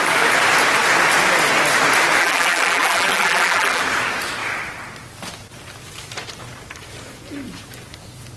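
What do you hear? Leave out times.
Audience applauding in a large hall at the close of an address.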